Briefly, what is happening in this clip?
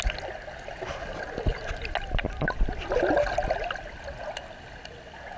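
Water gurgling and sloshing around an action camera held underwater, with a muffled, uneven rush and several sharp clicks.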